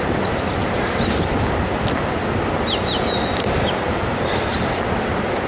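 A small songbird singing two quick phrases of rapidly repeated high notes, about a second in and again past the middle, over a steady rumble of wind on the microphone.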